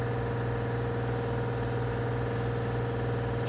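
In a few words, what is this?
machine hum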